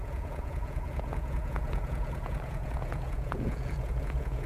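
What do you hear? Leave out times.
Off-road 4x4 engines revving unevenly under load as the vehicles claw up a snowy slope, the engine note rising and falling.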